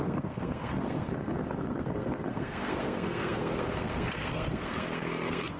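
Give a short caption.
Modified 10th-gen Honda Civic Sport hatchback's turbocharged four-cylinder exhaust, fitted with a Borla S-Type exhaust and Megan Racing downpipe, revving up and down under acceleration.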